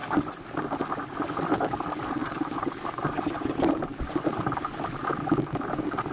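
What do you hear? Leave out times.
Santana 525 sailboat under way: water rushing along the hull and wind on the action camera's microphone, a steady noise with scattered clicks and knocks.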